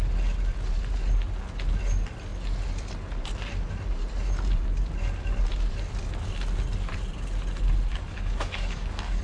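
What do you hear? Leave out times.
Wind buffeting the microphone of a camera on a moving bicycle: a continuous low rumble that swells and dips, with a few faint clicks and rattles.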